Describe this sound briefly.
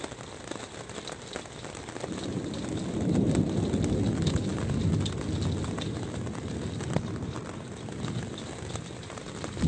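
Hail and rain drumming on a camper's roof, a dense, steady clatter of many small sharp hits.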